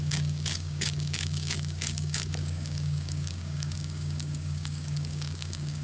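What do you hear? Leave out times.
Crackling and sizzling from a wood fire in a firebox stove and food frying in a hot cast iron pan.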